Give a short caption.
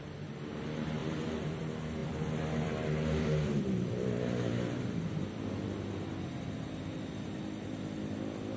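Motorcycle engines running and revving, rising and falling in pitch.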